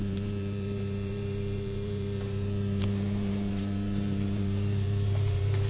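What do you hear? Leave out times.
Steady electrical mains hum from the energised contactors, relays and transformer of a freight elevator's relay control cabinet.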